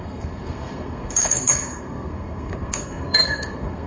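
A few light clinks with brief ringing, a cluster about one and a half seconds in and two more near three seconds: hops dropping into a ceramic pouring bowl on a kitchen scale.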